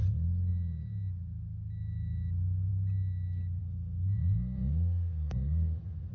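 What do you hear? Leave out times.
Subaru BRZ's flat-four boxer engine through an Invidia N1 cat-back exhaust: a brief burst as it is started.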